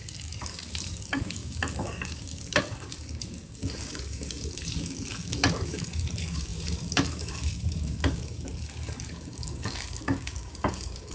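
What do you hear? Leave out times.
Diced fried potatoes, sucuk slices and peppers sizzling in oil in a frying pan while a wooden spoon stirs them, with irregular clicks and scrapes of the spoon against the pan.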